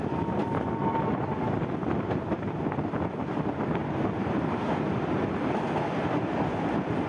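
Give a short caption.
Sri Lankan railcar T1 515 running along the track, heard from an open window: a steady rumble of wheels and engine with some wind across the microphone.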